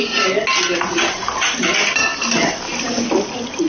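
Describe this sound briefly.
A plastic spatula stirring thick mutton korma in an aluminium pot, knocking and scraping against the pot's sides in an irregular string of short clinks.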